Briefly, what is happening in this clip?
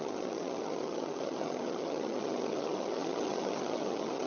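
Whitewater river rapids rushing, a loud steady wash of churning water with no let-up.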